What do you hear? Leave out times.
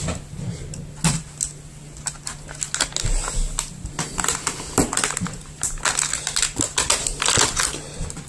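Scattered plastic clicks and taps as a Dell Latitude E7240 laptop is turned open and handled, its palm rest being worked loose from the metal chassis.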